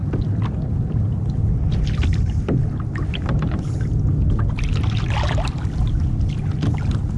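Small waves lapping and splashing against a kayak's hull, a few slaps standing out, over a steady low rumble of wind on the microphone.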